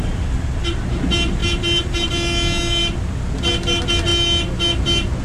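Vehicle horn honking in a run of short toots, with one longer blast of about a second and a half near the middle. Underneath is the steady low rumble of a Volvo B9R multi-axle coach's engine and road noise, heard from its cabin.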